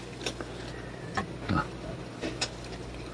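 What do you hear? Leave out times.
A cat licking food off a plastic feeding tip: faint, irregular wet clicks of its tongue.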